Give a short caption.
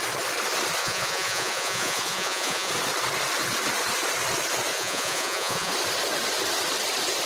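Small stream of water running and trickling, a steady rush of water.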